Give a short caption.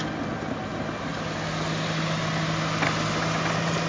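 Caterpillar D5M crawler dozer's diesel engine running steadily.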